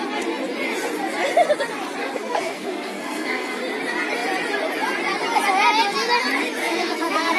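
Many children talking at once: a steady, overlapping babble of voices with no single speaker standing out.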